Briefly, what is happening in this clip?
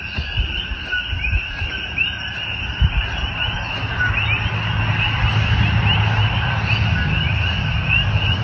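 A dense, steady chorus of many coqui frogs, their short chirping calls overlapping without a break.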